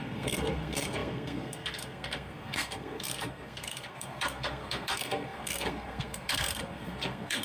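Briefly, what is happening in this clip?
Hand socket ratchet clicking in quick runs as it winds the screws of a motorcycle rear-shock spring compressor, compressing the coil spring so the lock can be fitted. Metal tools clink now and then.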